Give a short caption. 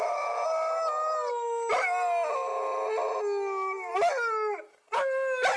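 Two husky-type dogs howling together in long, drawn-out, overlapping howls that slide in pitch at their ends.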